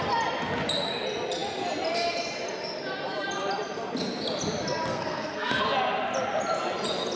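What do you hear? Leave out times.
Basketball bouncing on a hardwood gym floor during play, with players and spectators calling out indistinctly, all echoing in the large hall.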